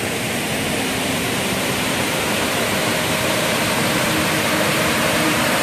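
River water rushing over a shallow rocky bed and a low concrete ford, a steady hiss that grows a little louder.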